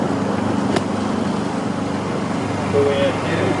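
A golf wedge strikes the sand on a greenside bunker shot: one sharp, short impact about a second in, over a steady outdoor background hum.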